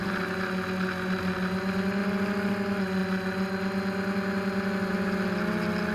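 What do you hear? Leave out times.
Hoverthings Flip Sport quadcopter's four motors and carbon-fibre propellers whining steadily in flight, heard from the onboard camera, several pitches drifting up and down together with the throttle.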